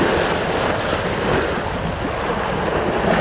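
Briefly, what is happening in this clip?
Choppy sea waves breaking and washing against concrete breakwater blocks, with wind buffeting the microphone.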